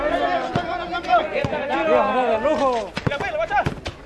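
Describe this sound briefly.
Players and spectators talking and calling out during a basketball game, with a ball bouncing on the concrete court.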